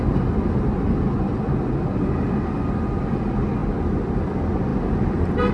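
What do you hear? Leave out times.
Steady low background rumble.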